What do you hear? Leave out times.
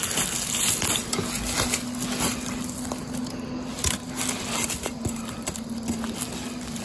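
Rustling and crunching of dry leaves, grass and spiny chestnut burrs as they are prodded and pulled apart with a tool and a gloved hand to free the chestnuts.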